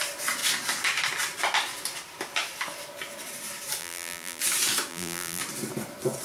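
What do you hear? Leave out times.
Origami paper rustling and crinkling as it is folded into a module.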